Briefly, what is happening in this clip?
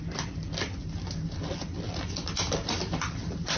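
Thin disposable gloves being stretched and pulled onto hands.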